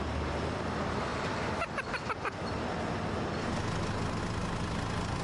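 A machine running steadily with a dense, even mechanical noise, with a quick run of five or six short squeaky chirps about one and a half seconds in.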